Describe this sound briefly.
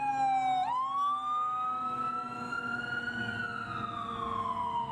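Fire engine's diesel engine running steadily, with two short hisses.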